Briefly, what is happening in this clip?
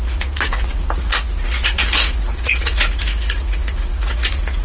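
Thermo Scientific RadEye G-10 gamma survey meter clicking for its detected counts.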